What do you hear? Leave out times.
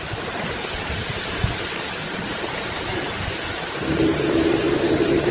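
Gravity-feed air spray gun hissing steadily as it sprays finish onto bare pine.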